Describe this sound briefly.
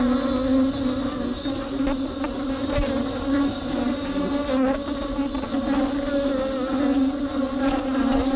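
Bees buzzing inside a hollow tree trunk: a steady, low, many-winged hum whose pitch wavers slightly.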